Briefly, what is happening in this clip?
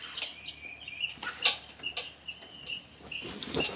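Irregular bursts of rustling and swishing from a nylon pop-up cat tunnel and a feather wand toy being moved about as a cat plays.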